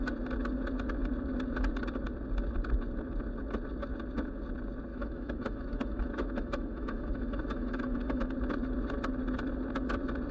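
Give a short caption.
Bicycle rolling along a paved trail.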